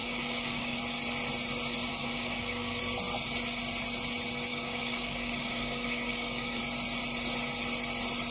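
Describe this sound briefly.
High-speed CNC spindle whining steadily as a micro drill bit drills a row of tiny holes into a copper penny.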